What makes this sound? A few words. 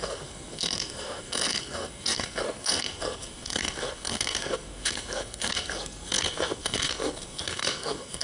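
chisel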